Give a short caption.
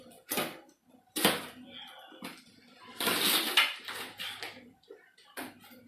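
Utility knife (box cutter) slicing through the packing tape on a cardboard box: a run of short, uneven scraping strokes with cardboard rustling in between.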